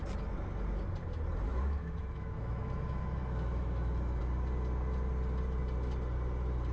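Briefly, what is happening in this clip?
Dump truck's diesel engine heard from inside the cab, rolling slowly at low revs.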